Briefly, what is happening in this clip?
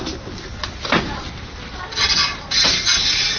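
Cow being milked by hand into a metal pail.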